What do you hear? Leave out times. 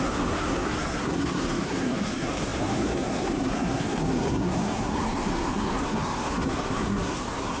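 Howling wind.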